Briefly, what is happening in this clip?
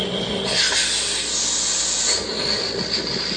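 A man imitating a car engine with his mouth, a breathy, hissing engine sound made with lips and throat.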